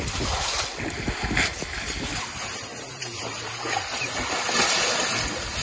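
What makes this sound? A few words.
wind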